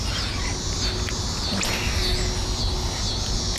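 Birds chirping steadily over a low rumble of open-air background noise, with a few sharp clicks from a baitcasting reel being handled, the loudest near the end.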